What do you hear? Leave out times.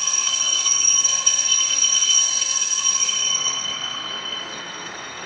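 Altar bell rung at the elevation of the consecrated chalice.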